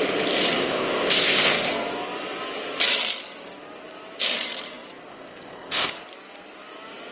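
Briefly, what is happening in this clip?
Excavator-mounted FAE SCL/EX/VT stump grinder, its spinning toothed disc grinding into wood and soil with a steady grinding rasp and repeated sharp surges as the teeth bite.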